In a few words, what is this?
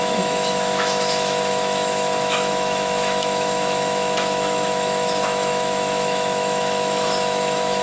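electrical hum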